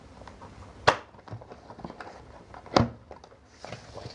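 Tight cardboard box being forced open by hand: handling noise with two sharp knocks or snaps about two seconds apart, and a few fainter clicks between.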